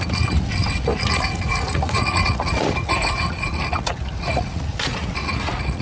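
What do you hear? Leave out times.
Wooden cane fishing poles knocking and clicking against a small wooden boat as they are handled and set, over a steady low rumble of wind and water. Faint steady ringing tones come and go.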